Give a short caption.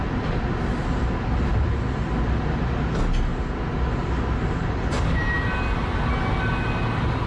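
Keihan electric commuter train braking into a station, heard from the cab.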